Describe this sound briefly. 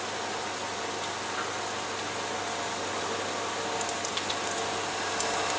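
A gas-pipeline construction rig running loud and steady, an even mechanical noise with several constant tones and a few light ticks.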